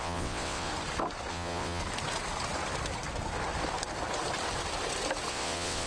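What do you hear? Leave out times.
Steady splashing and dripping of water as a wet fishing net full of fish is hauled over a boat's side, with a few faint knocks.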